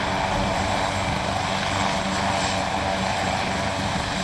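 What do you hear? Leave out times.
Maryland State Police AgustaWestland AW139 helicopter running on the ground with its main rotor turning: a steady turbine whine over continuous rotor and engine noise.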